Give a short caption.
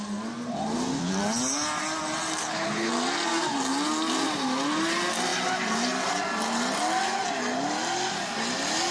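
Drift car engines revving hard, their pitch swinging up and down over and over, with tyres squealing and hissing as the cars slide.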